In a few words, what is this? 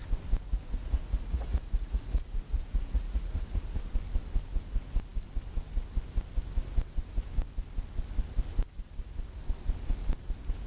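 paintbrush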